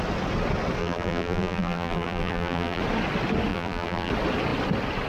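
Shallow stream rushing over rocks, a steady water noise with a few short pops; superheated spring water seeping from the bank flash-boils as it meets the cold stream.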